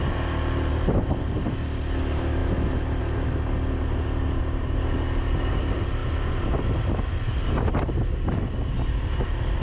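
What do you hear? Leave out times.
Motor scooter engine running steadily on the move, with wind buffeting the microphone.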